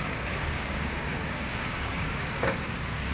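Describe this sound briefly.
Road traffic passing close by.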